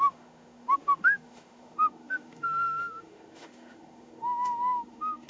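A person whistling to call a horse: a string of short chirping whistles, then a few longer held whistled notes.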